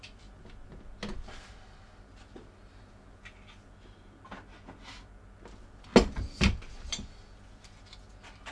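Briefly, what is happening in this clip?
Light knocks of a leather heel pad and tools being handled on a bench.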